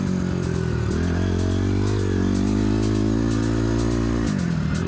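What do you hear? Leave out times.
2006 Honda CRF250R's single-cylinder four-stroke engine, recorded on board while riding a motocross track, revving up and falling back again and again as the rider accelerates, shifts and rolls off for the turns.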